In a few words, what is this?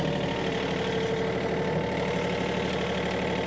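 tractor engine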